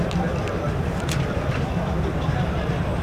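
Steady low background rumble, with two faint clicks about half a second and a second in.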